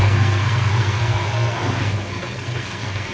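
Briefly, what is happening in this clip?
Arçelik 8120 PMG front-loading washing machine in its rinse cycle: the drum motor hums steadily while the wet laundry tumbles and water sloshes in the drum.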